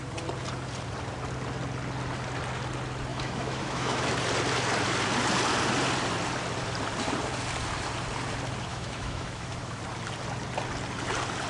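Waves washing against a rocky shoreline, swelling about halfway through, over a steady low hum.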